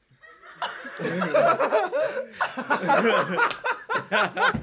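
Several men laughing hard together, bursting out about a second in and going on to the end.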